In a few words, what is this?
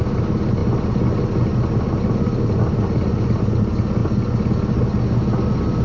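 bus engine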